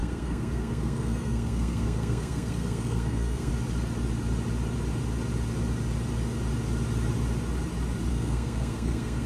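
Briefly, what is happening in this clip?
A tractor engine runs steadily while driving a Teagle straw blower that is spreading straw.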